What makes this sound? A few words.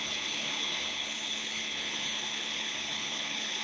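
motor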